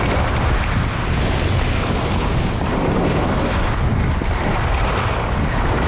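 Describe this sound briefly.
Wind rushing over the microphone with the scrape of skis on choppy snow during a downhill run.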